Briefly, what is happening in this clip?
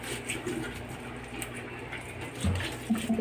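Hands scrubbing coarse salt over the skin of a whole raw chicken: soft wet rubbing and gritty scraping, broken by a few dull squelching bumps, over a faint steady hum.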